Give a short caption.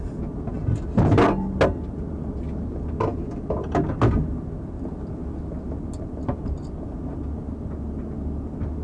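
Steady low engine and vehicle rumble inside the back seat of a police car.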